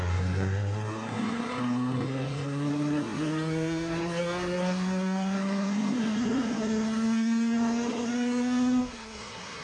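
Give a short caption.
Ford Focus ST170's 2.0-litre four-cylinder engine, fitted with individual throttle bodies and a custom exhaust, making a full-throttle pull on a rolling-road dyno.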